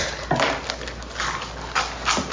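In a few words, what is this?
snack crunching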